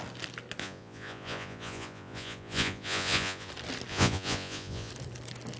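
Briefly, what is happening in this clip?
Crinkling and rustling from things being handled at a bathroom counter.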